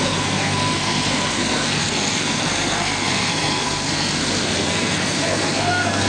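Straight-knife fabric cutting machine running steadily, its electric motor and vertical reciprocating blade cutting through a stack of 100% cotton fleece.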